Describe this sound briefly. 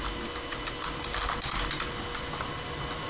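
Typing on a computer keyboard: a run of irregular key clicks as a line of code is typed.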